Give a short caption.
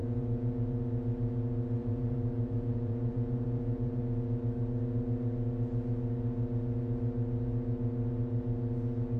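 Pipe organ holding a sustained chord of low and middle pipes at a steady level, with a faint regular wavering in the lowest note.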